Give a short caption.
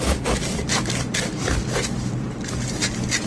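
Knife sawing lengthwise through a crusty French bread loaf: quick, irregular rasping and crackling strokes as the blade cuts the crust.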